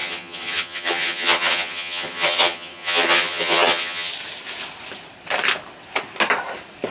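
Clear plastic record sleeve crinkling as a vinyl LP's gatefold jacket is slid out of it and handled: a run of irregular crackles, loudest about four seconds in.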